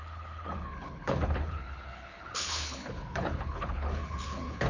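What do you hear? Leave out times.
Front-loader garbage truck's diesel engine running with a steady whine from its hydraulics as the Curotto-Can arm reaches out and grips a trash cart, with clanks from the arm mechanism.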